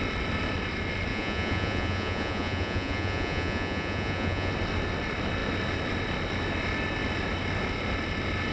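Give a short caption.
Slow Stick RC plane's electric motor and propeller running steadily at full throttle during a climb, heard from the onboard camera: a high whine with several fixed tones and a low hum over a steady rushing noise.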